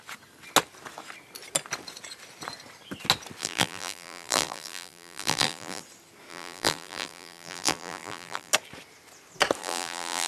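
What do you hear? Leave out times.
A steel shovel working wet concrete into a brick fire pit.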